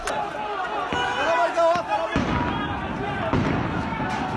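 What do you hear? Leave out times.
A loud crowd of protesters shouting.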